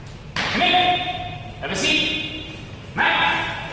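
A child's sharp kiai shouts, three of them about a second apart, each starting abruptly with a high, steady pitch and trailing off, as taekwondo strikes are thrown.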